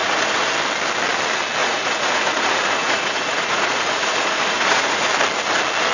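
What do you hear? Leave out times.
Steady rush of wind over a helmet-mounted camera on a motorcycle at expressway speed, with the faint whine of the Kawasaki ER-6n's parallel-twin engine rising and falling a few times.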